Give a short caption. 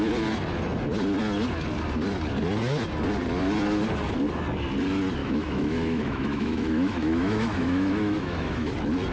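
Yamaha YZ250 two-stroke dirt bike engine riding a rutted trail under the rider, revving up and down constantly as the throttle is worked.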